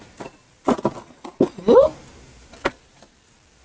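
Scattered light taps and clicks of stencils and paper being handled and set down on a craft table. About two seconds in there is a brief, rising, voice-like sound.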